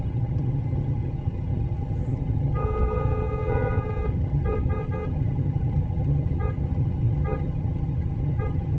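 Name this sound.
vehicle horn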